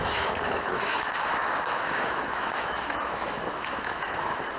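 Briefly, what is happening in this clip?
Ice hockey skates scraping and carving across the ice close by, with scattered clacks and knocks of sticks and puck.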